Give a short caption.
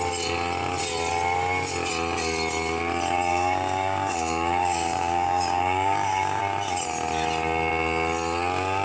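Backpack brush cutter engine running at high speed, its pitch rising and falling over and over as the throttle is worked, while its round toothed disc blade cuts through tall weeds and grass.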